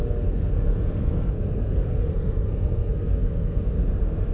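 Alfa Romeo Stelvio's 2.0-litre turbocharged four-cylinder engine pulling hard at full throttle in seventh gear, just under 5,000 rpm, at about 210 km/h. Heard inside the cabin as a steady engine drone mixed with wind and tyre noise.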